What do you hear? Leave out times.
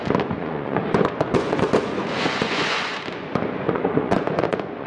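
Many fireworks going off at once across a town: a dense, continuous rattle of distant bangs and crackles with sharper pops standing out, and several brief hissing sounds.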